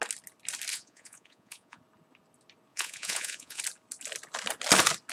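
Packaging on a flat paper package crinkling and crackling in short bursts as it is handled and turned over, with a quieter gap of about two seconds; the crinkling is densest in the second half, loudest about five seconds in with a dull knock.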